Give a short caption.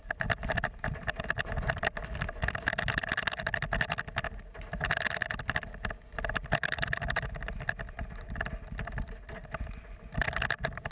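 Toyota Tacoma pickup driving over a gravel and dirt track, heard from a camera mounted low beside the wheel: tyres crunching and crackling over stones under a constant road rumble.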